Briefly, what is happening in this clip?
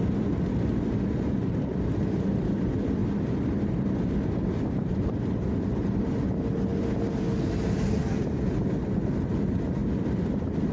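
Road noise of a car cruising at highway speed, heard inside the cabin: a steady drone of tyres and engine.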